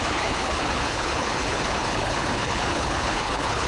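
Steady rush of river water flowing over stones, even throughout with no distinct splashes.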